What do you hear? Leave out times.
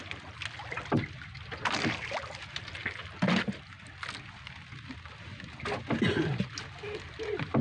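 Small outrigger fishing boat at sea: water lapping against the hull, with irregular knocks and clatter from handling inside the boat.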